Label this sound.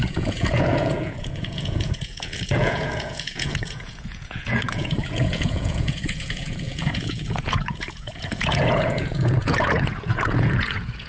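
water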